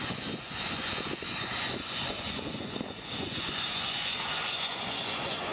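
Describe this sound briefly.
Boeing 767-300ER jet airliner passing low overhead on final approach, the sound of its two turbofan engines. The sound builds to its loudest as it goes over and stays loud as it moves away, with a high engine whine that slides down in pitch as it passes.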